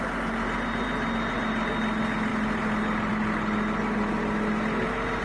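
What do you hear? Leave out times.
A heavy tractor engine and the yarder's winch drive, the Steyr 8130 Turbo driving the TST Junior's wire-rope drums.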